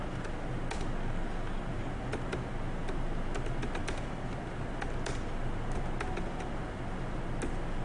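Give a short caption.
Typing on a computer keyboard: irregular keystroke clicks in quick runs, over a steady low hum.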